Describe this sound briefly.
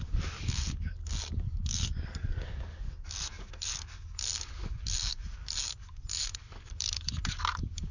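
Ratchet wrench clicking in uneven runs as it backs a spark plug out of a BMW N54 engine's cylinder head.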